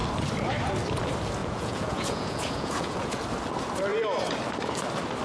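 Players' footsteps and light taps on an outdoor hard tennis court, short and scattered, with a brief voice calling out about three and a half seconds in.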